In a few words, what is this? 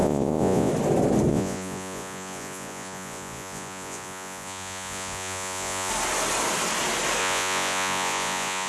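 thunderstorm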